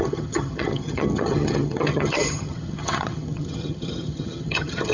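Irregular metal clinks and knocks of a poorly fitting steel bolt being worked into the mounting bracket of a mechanical backhoe thumb. The loudest knock comes a little over two seconds in.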